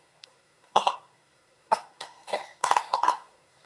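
A baby makes a string of short cough-like sounds: one about a second in, then a quick run of them between two and three and a half seconds.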